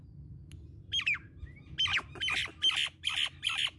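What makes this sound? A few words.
myna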